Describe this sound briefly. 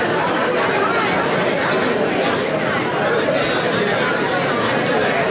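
Many people talking at once in a congregation, a steady murmur of overlapping conversation in a large hall.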